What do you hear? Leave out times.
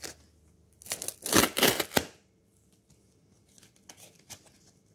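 A knife cutting and scraping through a foam pool noodle: irregular scratchy, tearing strokes in clusters with pauses between.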